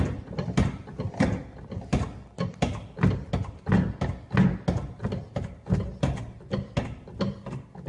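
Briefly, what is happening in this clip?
Shop press being worked as it presses the drive-side cover onto an ebike hub motor.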